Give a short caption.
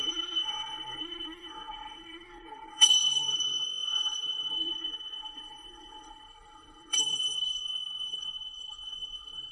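A singing bowl's low, wavering hum rings on and slowly dies away.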